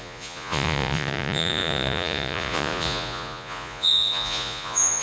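Indoor football being played in a sports hall: a hard thump of the ball about half a second in, ringing on in the hall's echo, then smaller thumps, with short high squeaks of trainers on the wooden floor.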